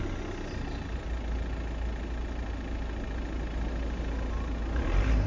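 Volkswagen Jetta mk5's 1.9 TDI (BKC) four-cylinder turbodiesel idling steadily, heard from behind at the exhaust. Near the end it starts to pick up with light throttle blips.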